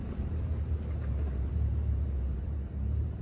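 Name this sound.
rumble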